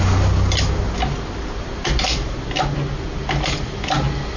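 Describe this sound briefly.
Metal parts clinking and knocking as a crankshaft, cam timing sprocket and pressing socket are set up in a shop press.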